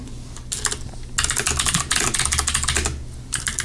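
Fast typing on a computer keyboard, a quick run of keystrokes that starts about a second in.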